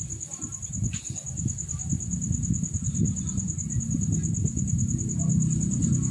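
Industrial sewing machine stitching: a rapid low chatter that grows louder and steadier from about two seconds in.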